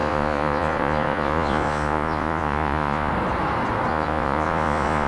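Steady outdoor background noise by the shore, with faint short high bird chirps now and then.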